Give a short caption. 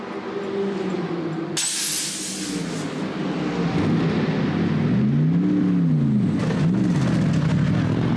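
Pit stop on a Mercedes-AMG GT3.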